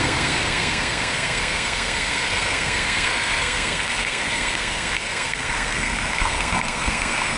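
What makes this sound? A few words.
fireworks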